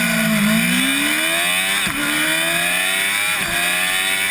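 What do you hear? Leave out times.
Yamaha YZF-R6 (5EB) inline-four sports bike engine heard onboard at a race start.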